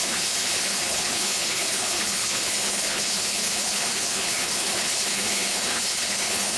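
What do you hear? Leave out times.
Small sheet-fed printing press running, a loud, steady, hissing mechanical noise.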